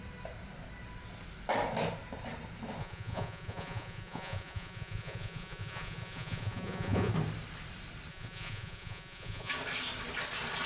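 Hot oil with cumin seeds frying in a non-stick kadai: a faint steady sizzle. Two sharp clicks come about one and a half seconds in, a dull knock past the middle, and a louder noisy burst of sizzling near the end.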